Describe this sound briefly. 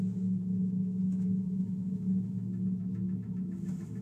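Panoramic Mont-Blanc gondola cabin running along its cable: a steady low hum and rumble.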